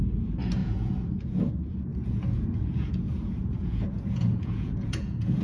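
Old plastic water heater drain valve being unscrewed with tongue-and-groove pliers: plastic rubbing and grinding on its threads as it is turned, with a few sharp clicks.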